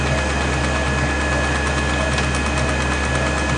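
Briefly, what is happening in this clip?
Chocolate enrobing machine running steadily: a constant low hum from its conveyor, blower and vibrator, with a few steady higher whining tones over it.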